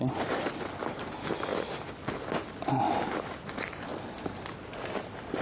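A small clear plastic hardware bag being handled and pulled open with gloved hands: crinkling and rustling with scattered small clicks, the sharpest about two and a half seconds in.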